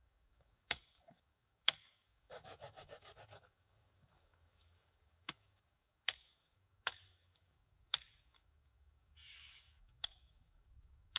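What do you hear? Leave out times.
A series of sharp, irregularly spaced knocks, about nine in all, each with a short ringing tail.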